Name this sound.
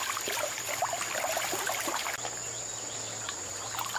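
stream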